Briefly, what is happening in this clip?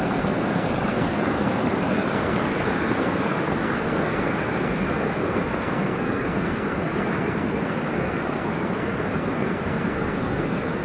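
Muddy floodwater rushing steadily over a road, a continuous even rush of water with no break.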